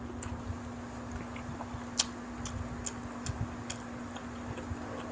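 Eating sounds of people chewing fried chicken with their hands: soft chewing and scattered mouth clicks, with one sharper click a little over one and a half seconds in. A steady low hum sits underneath.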